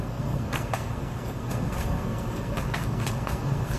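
A tarot deck being shuffled by hand: a scattering of short, soft card clicks and slaps over a faint steady low hum.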